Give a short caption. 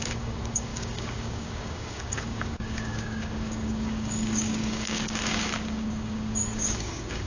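Handling noises: rustling and soft clicks of rubber-gloved hands working a plastic sheet and a wet Portland-cement-coated birdhouse.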